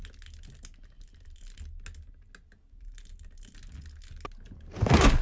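Small, rapid plastic clicks and scrapes as an interchangeable hand is pushed onto the wrist peg of a 1/6-scale Hot Toys Iron Man Mark 46 figure. A loud, brief rush of noise comes about five seconds in.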